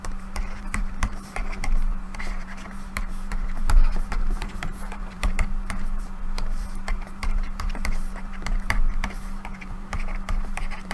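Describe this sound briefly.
Pen stylus scratching and tapping on a graphics tablet in many short strokes, over a steady low hum.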